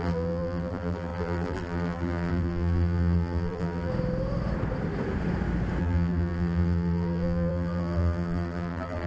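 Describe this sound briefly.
Go-kart engine heard on board, running hard, its pitch rising and falling over and over as the kart speeds up and slows.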